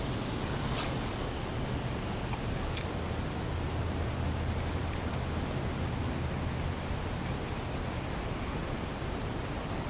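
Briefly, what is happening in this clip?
Steady high-pitched insect trill, cricket-like, running without a break.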